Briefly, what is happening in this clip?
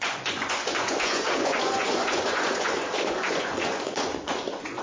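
Audience applause.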